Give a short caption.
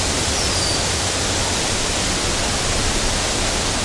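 Wind blowing through tall meadow grass and tree leaves: a steady rushing hiss with a gusty low rumble of wind on the microphone.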